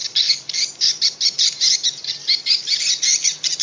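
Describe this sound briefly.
Swiftlet calls: a dense, continuous stream of rapid high-pitched chirps, from a swiftlet duress-call test that draws a large flock.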